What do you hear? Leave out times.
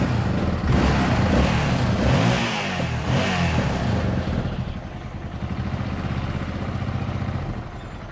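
Yamaha XT 660R's fuel-injected single-cylinder engine with a freshly replaced fuel pump. After the ignition is switched on.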